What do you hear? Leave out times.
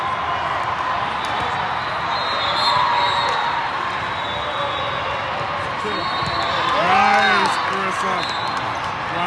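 Indoor volleyball hall ambience: many voices talking at once across a large echoing hall.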